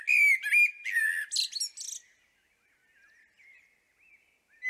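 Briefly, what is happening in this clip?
Common blackbird singing.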